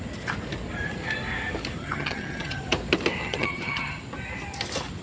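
Chickens clucking in short, irregular calls, with a few sharp clicks, over a steady low rumble.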